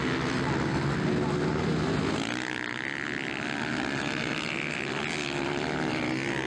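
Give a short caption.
Several motocross bikes' engines revving hard as they race around a dirt track, pitch rising and falling repeatedly as riders open the throttle and shift.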